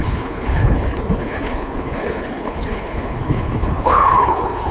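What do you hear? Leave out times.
Wind buffeting the microphone while cycling, over the steady rush of freeway traffic.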